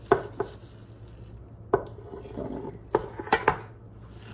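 A metal spoon and an empty metal tin can being handled on a countertop: about six sharp clinks and knocks, spread unevenly, with a cluster of three near the end.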